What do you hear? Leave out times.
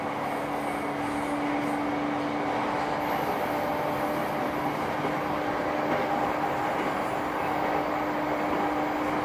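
JR East E235-1000 series electric commuter train running at speed, heard from inside a passenger car: steady rolling noise with a constant hum.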